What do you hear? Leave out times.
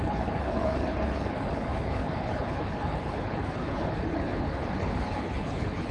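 Steady low rumble of heavy port machinery, a grab-type ship unloader crane hoisting a bulldozer.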